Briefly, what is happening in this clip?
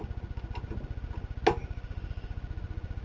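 Irregular sharp metallic clicks and taps of snap ring pliers working a snap ring in the steel clutch drum of a Ford C4 automatic transmission.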